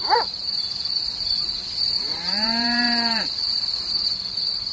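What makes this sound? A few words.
cricket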